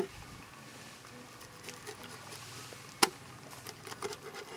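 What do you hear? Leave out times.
Meat cleaver chopping through a whole fish onto a wooden board: sharp knocks at an uneven pace.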